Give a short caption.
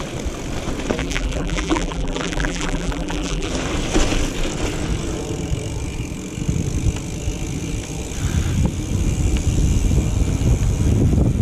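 A single-speed Specialized Crave SL mountain bike being ridden over a rough dirt trail: tyres crunching over dirt and rocks and the bike rattling, with steady rumble across the microphone.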